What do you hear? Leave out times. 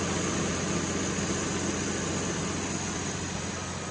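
Cummins KTA19-G4 inline-six diesel engine of a 500 kW generator set running steadily at its 1800 RPM generator speed: an even, low engine hum.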